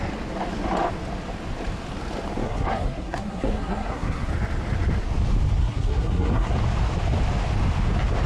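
Wind buffeting the microphone while a Focus e-mountain bike rolls down a rocky trail, with scattered rattles and knocks from the bike over the stones. The low rumble grows louder about halfway through.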